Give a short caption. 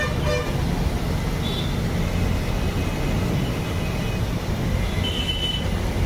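Steady road-traffic rumble with several short vehicle-horn toots.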